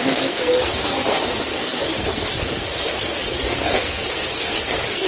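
Gusty storm wind rushing through palm fronds and trees: a steady rushing noise with an uneven low rumble underneath.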